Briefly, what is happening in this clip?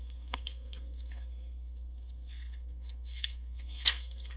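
Paper rustling and several sharp clicks as the pages of a picture book are handled and turned, over a faint low hum.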